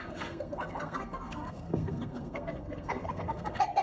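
Flock of chickens clucking, with a louder short call just before the end.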